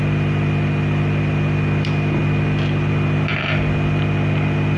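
Steady hum of a hot-air rework blower running. Over it, a small sharp click about two seconds in and a short rattle about a second and a half later, as the camera module is unclipped from a phone mainboard by hand.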